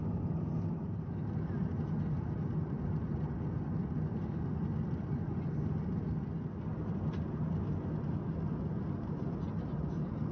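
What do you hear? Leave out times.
Steady low drone of engine and airflow noise inside the cabin of an Airbus A350-1000 airliner.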